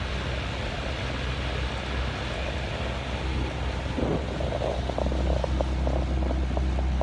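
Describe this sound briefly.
A 25 hp outboard motor running steadily, pushing a small jon boat along at speed.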